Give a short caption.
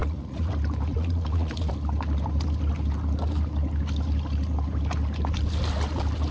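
Boat motor running steadily at low speed, a constant low hum, as the boat creeps along a crab trotline.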